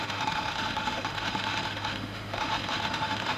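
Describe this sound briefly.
Poker machines clattering rapidly and continuously, their mechanisms ticking with coins tinkling, over a steady low hum.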